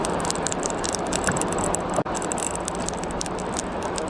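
Dense, irregular clicking and crackling over a steady low hum while a fish is reeled in on a lever-drag conventional reel from a small boat.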